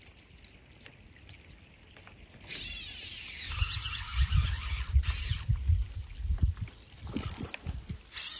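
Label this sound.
fishing reel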